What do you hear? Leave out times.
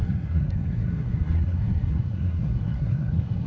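Cabin noise over the wing of a Boeing 737-900ER during takeoff and initial climb: its CFM56-7B engines at takeoff thrust make a steady, loud low rumble.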